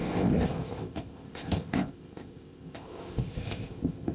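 Handling and movement noise close to the microphone: a heavy thump about half a second in, another knock near two seconds, then a scatter of short clicks and knocks toward the end, over a faint steady hum that stops about three seconds in.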